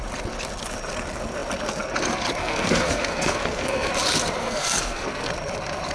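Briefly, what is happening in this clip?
Electric scale RC crawler truck driving over rock: a faint motor and gear whine.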